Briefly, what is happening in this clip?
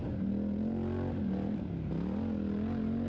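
4x4 race ATV engine running hard, heard close up from onboard, its revs rising and falling over and over as the throttle is worked on and off.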